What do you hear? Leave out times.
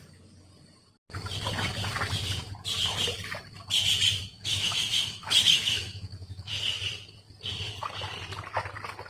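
Steady high chirring of crickets, with irregular bursts of splashing and trickling water.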